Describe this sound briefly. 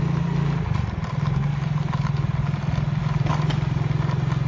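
Small motorcycle engine running steadily under way, heard from the rider's seat.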